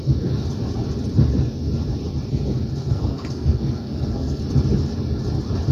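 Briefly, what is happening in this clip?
A moving train heard from inside the carriage: a steady low rumble of the wheels on the rails, with frequent irregular knocks and rattles.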